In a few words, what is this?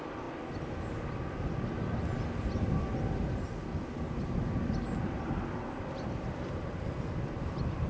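train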